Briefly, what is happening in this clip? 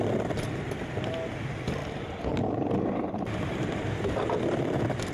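BMX bike rolling on concrete, its tyres rumbling in surges, with scattered sharp clacks and knocks.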